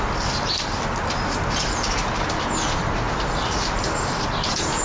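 Steady background noise with small birds chirping several times over it, and a few short clicks.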